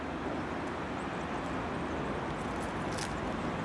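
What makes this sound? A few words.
traffic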